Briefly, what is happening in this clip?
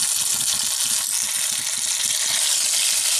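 Hot oil sizzling and bubbling hard around pieces of marinated chicken just put into a frying pan to fry.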